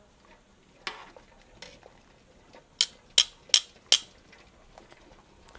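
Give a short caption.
Metal tongs stirring pasta in a stainless steel stock pot.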